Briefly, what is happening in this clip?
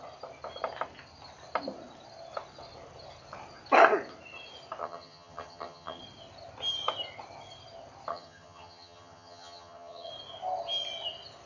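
Birds chirping in short, repeated calls over a steady insect trill.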